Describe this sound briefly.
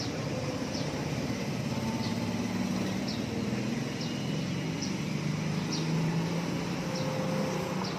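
Outdoor ambience.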